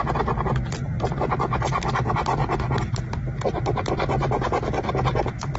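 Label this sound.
scratch-off ticket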